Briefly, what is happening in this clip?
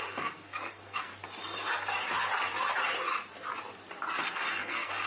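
Metal spoon stirring and scraping a thick spice paste around a metal pan, with repeated irregular scrapes against the pan as the masala fries in oil.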